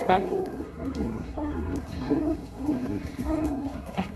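Puppies making a string of short, low cooing grunts, several soft notes in a row.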